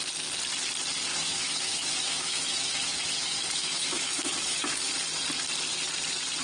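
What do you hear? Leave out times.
Pork slices and cubes of pork fat frying in hot oil in a pan, the fat rendering into lard while the meat cooks: a steady sizzling hiss with occasional crackles.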